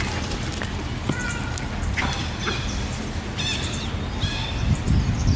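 Outdoor park ambience: a steady low rumble with faint, short bird calls repeated in small groups in the second half, and a single sharp click near the middle.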